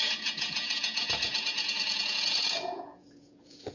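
Rapid metallic rattling from a small tea tin being shaken or handled, a dense run of fine ticks that starts suddenly and stops after about three seconds.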